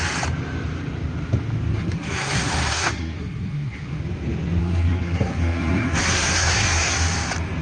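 Cordless drill-driver spinning in three short runs, about a second each, backing out the housing screws of a reciprocating saw being taken apart.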